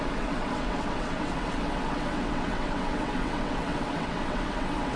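Steady whir of bench equipment, a fan-like hiss with a low hum running throughout. Faint scratchy ticks come over it early and again near the end, as a small chip is handled and brushed with a stiff bristle brush.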